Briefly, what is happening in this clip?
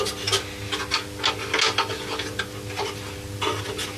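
Handling noise of a model aircraft's plywood motor pod and wing-root section as they are turned over in the hands: light rubbing and scraping with scattered small clicks and knocks.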